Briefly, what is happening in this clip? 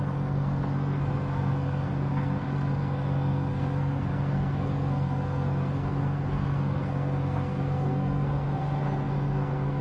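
John Deere 8270R tractor's six-cylinder diesel engine running steadily under load, pulling a mole plough through the soil at a slow, even pace.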